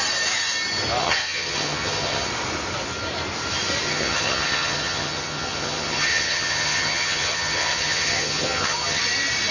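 Coal hopper cars of a freight train rolling past, with a constant rumble of wheels on rail and a steady, high-pitched metallic squeal from the wheels.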